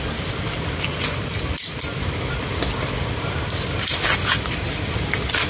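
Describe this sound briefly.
Scissors snipping wild betel (lá lốt) leaf stems off the plant.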